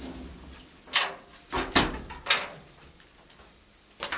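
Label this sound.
tie-down strap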